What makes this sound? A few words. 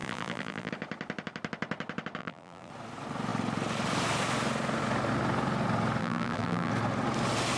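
machine gun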